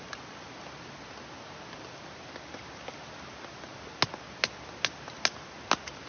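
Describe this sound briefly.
Firewood being split into kindling.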